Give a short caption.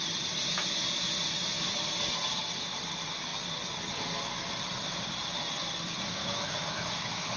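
A large electric band saw running steadily, belt-driven by its motor, its blade cutting lengthwise through a log.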